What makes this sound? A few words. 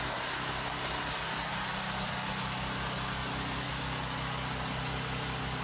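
pressure washer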